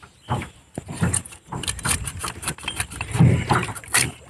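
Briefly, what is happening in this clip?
Scattered knocks, taps and clicks of a catch being handled on a wooden boat: a sickle-type knife blade working at a caught eel's head against a bamboo line stick.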